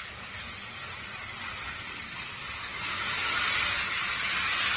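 Battery-powered plastic toy train, a long ten-car freight set, running along plastic track: a steady whirring of its motor and wheels, louder from about three seconds in.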